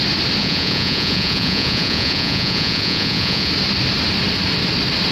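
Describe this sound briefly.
Muddy floodwater of a river swollen by heavy rain pouring over a low weir, a loud, steady rush of churning water.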